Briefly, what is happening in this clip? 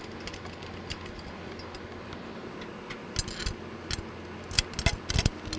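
Scattered light metallic clicks and clinks of small hardware (bolts, washers and spacers) being handled, and of a tubular engine protection bar being fitted to a motorcycle and its bolts run in finger tight with a hand driver, over near silence.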